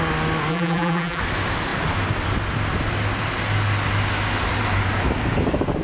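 Steady rushing street noise heard from a moving bicycle, with the low hum of a car running close alongside that fades out near the end.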